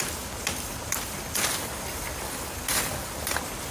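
Chopping strokes cutting a bent wooden branch to make the bow for a bow drill: sharp knocks, four about half a second apart, a pause, then three more.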